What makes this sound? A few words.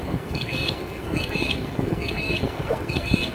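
bird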